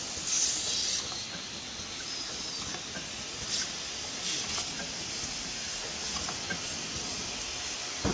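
Cellophane overwrapping machine running, with repeated hisses of compressed air from its pneumatic cylinders over steady mechanical noise, and one low thump about seven and a half seconds in.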